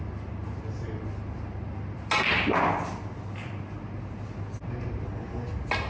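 Snooker balls being struck: a loud pair of knocks about two and a half seconds in as the cue ball is hit and meets another ball, then two sharper clicks near the end as the next shot is played. A steady low hum runs underneath.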